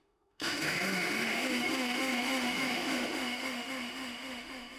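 Electric mixer grinder with a stainless steel jar, grinding soaked raw rice into batter. It switches on suddenly about half a second in with a whine that climbs briefly as it comes up to speed. It then runs steadily and grows quieter near the end.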